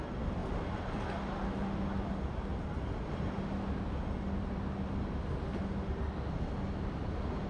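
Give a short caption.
Steady city traffic noise: a low rumble with a constant low hum running through it and no distinct events.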